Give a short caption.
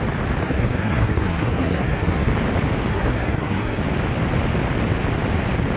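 Steady wind rush on the microphone mixed with the tyre and road noise of a car driving along a gravel road, picked up by a camera mounted on the car's bonnet.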